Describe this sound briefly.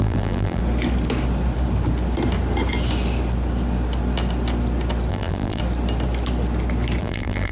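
A calico cat eating from a small ceramic dish.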